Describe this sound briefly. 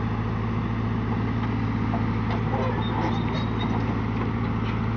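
JCB backhoe loader's diesel engine running steadily.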